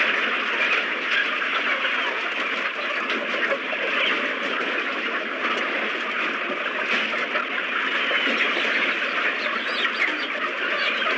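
A large flock of hens in battery cages clucking and squawking all at once, a dense, steady mass of overlapping calls.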